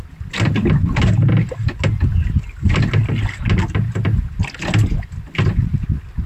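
Water lapping and slapping against the hull of a small outrigger boat in irregular surges, with scattered knocks.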